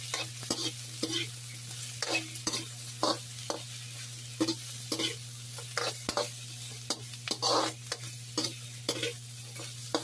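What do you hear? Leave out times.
Carrot strips, onion and garlic sizzling in hot oil in a metal wok.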